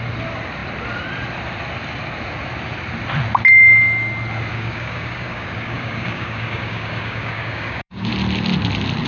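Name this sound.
ding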